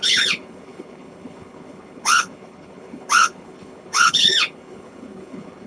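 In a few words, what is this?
tablet game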